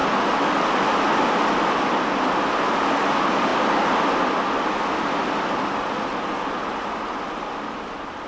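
Heavy rain falling, a steady rushing hiss that fades gradually over the last few seconds.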